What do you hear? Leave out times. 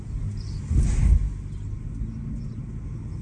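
Muffler-deleted Honda Accord V6 exhaust.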